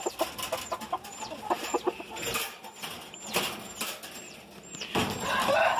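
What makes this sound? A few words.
rooster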